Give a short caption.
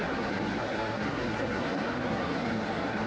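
British Rail Class 47 diesel-electric locomotive's Sulzer V12 diesel engine idling steadily while the locomotive stands.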